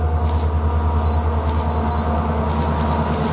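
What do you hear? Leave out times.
Diesel locomotive approaching and coming alongside.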